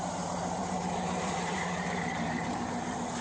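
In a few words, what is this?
car engine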